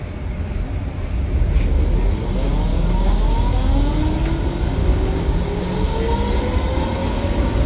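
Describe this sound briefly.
Type R tram running, heard from inside the car.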